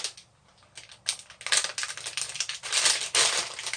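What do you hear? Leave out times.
Clear plastic bag crinkling and crackling in irregular bursts as a small ornament is unwrapped from it by hand.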